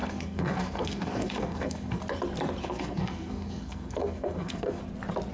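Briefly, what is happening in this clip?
Close-up eating sounds: chewing, lip smacks and fingers mixing rice and curry on the plates, heard as scattered short wet clicks and smacks over a steady low hum.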